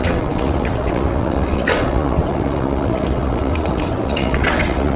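Light metallic clicks and clinks of gym equipment being handled, a dozen or so at irregular intervals, over a steady low hum of the room.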